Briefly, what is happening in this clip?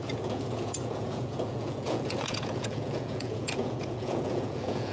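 Frick circular sawmill running steadily, a low even hum of the power unit and spinning head saw, with several sharp clicks and clanks from the carriage machinery.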